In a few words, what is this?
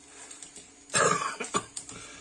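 cough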